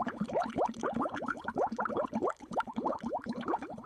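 Water bubbling: a quick, dense run of bubble plops, each a short tone rising in pitch.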